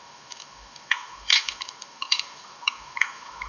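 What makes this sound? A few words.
craft knife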